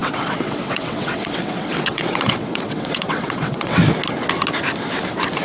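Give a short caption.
A dog panting, with frequent sharp crunches of footsteps through dry grass and stony ground.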